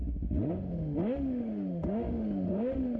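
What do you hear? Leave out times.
Honda CBR600 F3's inline-four engine revved in quick repeated blips, with sharp exhaust pops and crackles as the revs fall back: backfiring in the exhaust.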